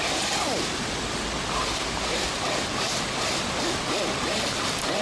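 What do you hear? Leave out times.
Brushless electric motor of a Traxxas Stampede RC truck whining up and down in short throttle spurts as its tyres crunch and rustle over dry leaves and stones.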